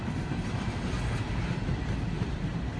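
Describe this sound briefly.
A Norfolk Southern coal train's cars rolling slowly past, running empty by the uploader's reckoning: a steady low rumble of steel wheels on rail that never lets up.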